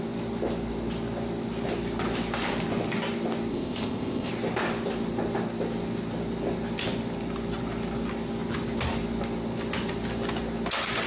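Scattered clicks and plastic clatter from laptop case parts being handled during disassembly, the loudest a short rattle about ten and a half seconds in, over a steady low hum.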